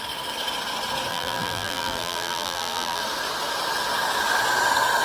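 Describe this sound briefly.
Small live-steam locomotives on a 16mm-scale garden railway running past, their wheels rattling on the rails with the hiss and chuff of steam. The sound grows louder as a train comes close and fades as it moves away, several times.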